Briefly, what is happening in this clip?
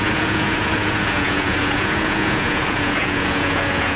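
Diesel engine of a Komatsu hydraulic excavator running at a steady pitch while its grapple swings a log onto a truck load, with a few light knocks.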